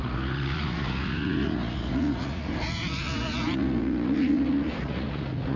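Motocross bike engine revving up and down repeatedly as it is ridden hard through the gears.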